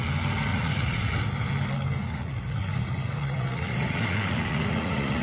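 Several demolition derby cars' engines running and revving together, a dense, steady low drone with faint rising and falling pitch.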